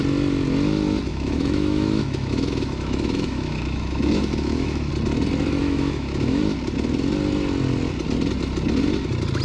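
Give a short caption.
KTM 250 dirt bike engine revving up and down continuously with short throttle changes while riding a rough trail, with rattling from the bike over the rocks.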